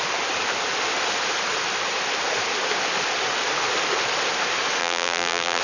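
Steady rush of a river's shallow rapids running between fallen logs.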